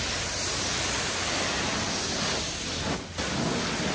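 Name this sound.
pressure washer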